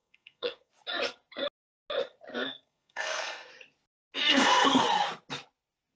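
A young man coughing and clearing his throat: a run of short coughs, then two longer, harsher ones about halfway through, the second the loudest, coughed into his fist.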